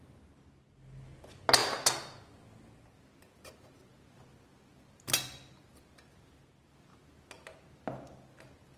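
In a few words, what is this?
hammer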